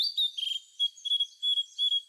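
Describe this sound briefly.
A songbird singing, a clean recording with nothing else in it: a run of about eight quick, high chirping notes.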